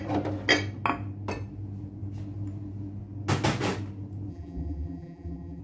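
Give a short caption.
Glass bowls clinking and knocking as they are handled and set down on a kitchen countertop: a scatter of short knocks.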